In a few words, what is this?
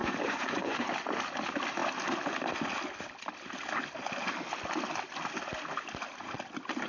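water splashing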